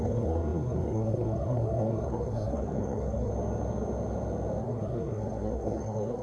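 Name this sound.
engine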